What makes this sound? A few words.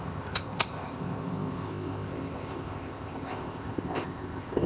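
ladle and pot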